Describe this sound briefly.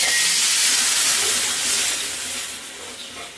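Hot oil sizzling in a wok over a charcoal fire as batter goes in for bánh xèo.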